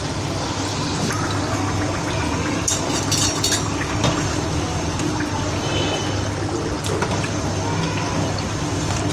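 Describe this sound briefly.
Samosas deep-frying in hot oil, a steady sizzle and bubble.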